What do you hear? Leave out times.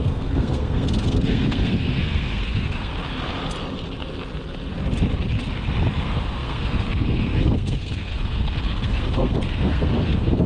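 Wind buffeting the camera's microphone while a Talon mountain bike rolls along a dirt and gravel trail, tyres crunching, with a few sharp clicks and rattles from the bike.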